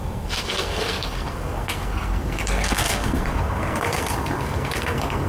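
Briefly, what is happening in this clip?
A cat eating dry food: irregular small crunches and clicks as it chews.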